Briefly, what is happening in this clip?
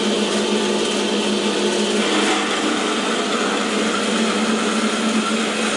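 Carolina horizontal metal-cutting band saw switched on and running steadily, its blade cutting down through square stock set corner-up in a V-block.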